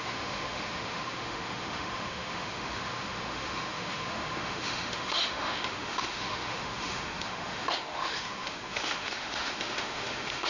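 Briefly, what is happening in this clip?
Tennis rally on an indoor court.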